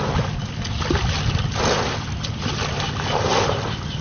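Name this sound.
water splashing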